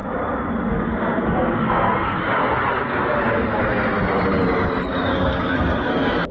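A pair of F/A-18 Hornet-family fighter jets flying overhead: loud jet roar with a high whine that slowly falls in pitch as they pass. It cuts off abruptly near the end to a quieter rumble.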